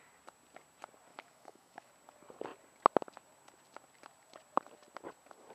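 Footsteps of a toddler and an adult walking on a paved path: a scatter of light, irregular taps, with a few sharper clicks a little after two and a half seconds in.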